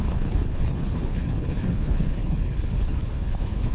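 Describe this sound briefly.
Steady wind rumble and road noise on a GoPro action camera while cycling.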